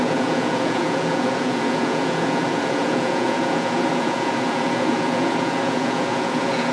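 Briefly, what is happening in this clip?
Steady machine hum and hiss with several constant tones, like a running fan or appliance motor, unchanging throughout.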